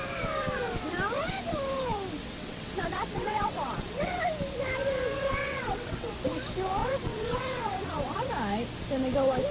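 Several young children's voices chattering and calling out over one another, high-pitched and wavering, unintelligible on worn VHS tape audio, over a steady low hum.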